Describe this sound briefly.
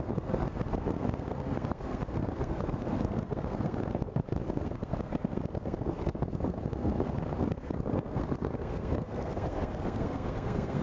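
Wind buffeting the microphone of a boat running at speed, over the steady drone of its outboard motor, whose faint tone wavers up and down now and then.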